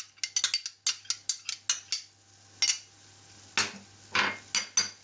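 Metal spoon clinking and scraping against a small bowl and a stainless steel saucepan as sour cream is spooned in and stirred into a cocoa-and-butter mixture: a dozen or so sharp, irregular clinks.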